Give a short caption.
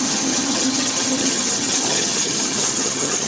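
Electric-hauled Indian Railways express train passing at speed: a steady rush of wheels on rail with a clickety-clack from the coaches.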